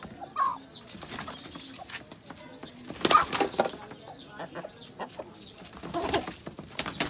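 Chickens' wings flapping in several short bursts, the loudest about three seconds in, with a few brief clucks.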